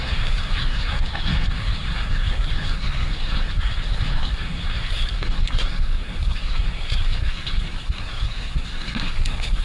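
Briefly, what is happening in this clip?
Mountain bike riding at speed: wind buffeting the microphone and a steady tyre rumble on a paved road.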